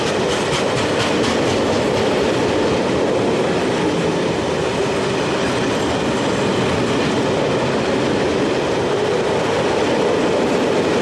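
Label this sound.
freight train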